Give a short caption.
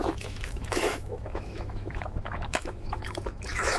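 Close-miked biting and chewing of Chinese blood sausage in its casing, with many irregular wet mouth clicks, over a steady low hum.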